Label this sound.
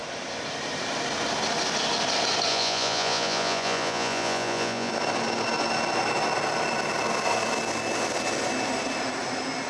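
diesel locomotive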